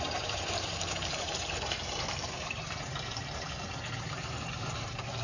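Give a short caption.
Used engine oil draining in a steady stream from a Toyota Corolla Grande's oil pan and splashing into the catch container below.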